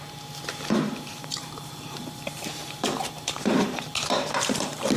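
Sounds of a meal: scattered clinks and taps of plates and utensils, with some soft mouth and handling noises, over a steady low hum.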